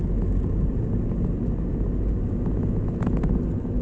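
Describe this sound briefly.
Steady road and engine rumble inside the cabin of a moving Hyundai i20.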